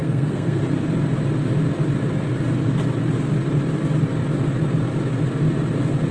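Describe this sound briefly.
Steady low mechanical hum that does not change.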